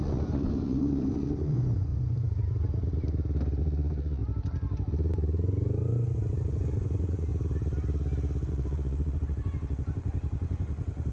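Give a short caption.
Sport motorcycle engine heard from the rider's position.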